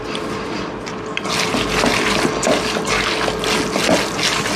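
Egg salad being mixed by hand in a stainless steel bowl: soft, wet stirring and squishing that starts about one and a half seconds in, with a few light knocks.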